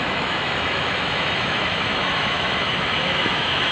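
Light-rail train running on the track close by, a steady rushing rumble with no distinct knocks.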